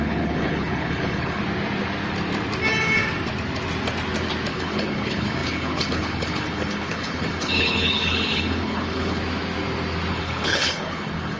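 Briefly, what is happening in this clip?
Steady background vehicle and traffic noise with a low engine hum.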